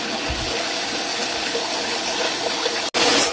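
Small electric mini chopper running, its blade grinding roasted bread crumbs into fine crumbs with a steady hiss. Near the end it breaks off suddenly, then comes a brief louder burst that fades away.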